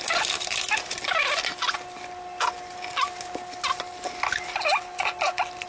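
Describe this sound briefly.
Hands peeling stickers and rubbing them down onto a plastic toy aircraft carrier: a run of short, irregular squeaks that fall in pitch, mixed with brief crackles of sticker backing.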